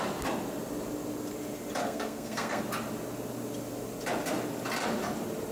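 Irregular sharp clicks and knocks, about seven of them, from an aluminium aircraft wing skin panel being handled and worked by hand. A faint steady hum runs underneath.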